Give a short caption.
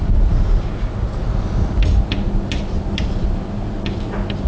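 Chalk tapping and clicking against a blackboard during writing.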